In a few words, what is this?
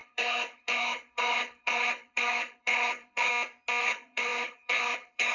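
fire alarm horn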